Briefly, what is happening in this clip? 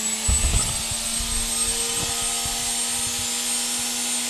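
A 585-watt electric drive motor switched on and spinning up, turning a washing-machine motor rebuilt as a generator.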